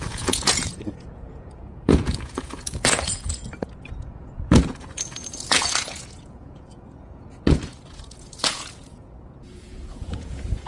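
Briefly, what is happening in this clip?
Glass bottles shattering in several bursts, with shards clinking and crackling. The loudest crash.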